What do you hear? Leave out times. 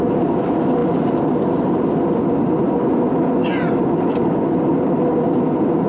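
Steady drone of an Airbus A320-family airliner's cabin in flight, heard from a window seat: jet engine and airflow noise with a steady hum.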